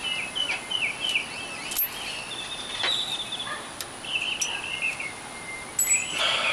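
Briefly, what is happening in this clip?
Birds chirping and trilling steadily in the background, with scattered sharp metallic clinks of a wrench working on the side-step bolts under the truck.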